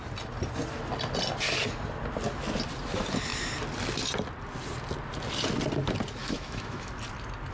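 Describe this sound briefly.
Small items being rummaged through and handled.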